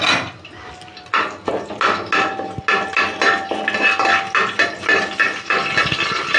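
Steel spoon scraping and clinking against the bottom and sides of an aluminium pressure cooker while stirring whole spices in ghee, a quick run of scrapes and knocks about three a second.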